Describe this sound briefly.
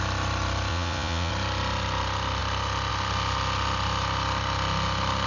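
Tohatsu 6 hp four-stroke outboard motor running under way.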